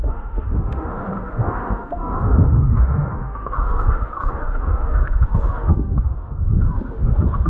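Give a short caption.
Muffled water noise picked up by a camera held underwater, with gurgling and uneven low rumbling and thumps as the camera is moved through the water.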